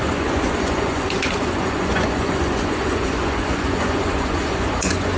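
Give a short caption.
Brittle slabs of roasted black multani mitti (fuller's earth clay) knocking and clinking against each other as gloved hands shift and lift them.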